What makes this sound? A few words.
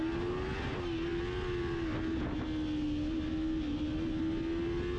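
motorcycle engine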